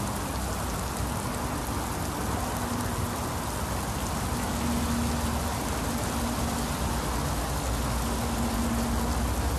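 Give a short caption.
Heavy rain falling steadily, an even hiss of rain on wet ground and surfaces.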